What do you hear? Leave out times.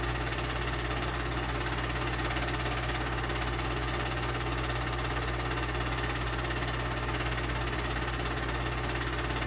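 A home-movie film projector running: an even mechanical drone and hiss that carries on unchanged through the picture's cuts.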